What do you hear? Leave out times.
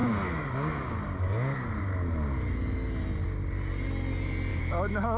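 Ski-Doo Freeride 850 Turbo snowmobile's two-stroke engine revving up and down over and over as the sled pushes through deep powder.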